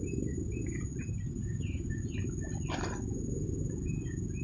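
Insects droning in one steady high tone, with scattered short bird chirps, over the low rush of a flowing stream. A brief rustle about three seconds in.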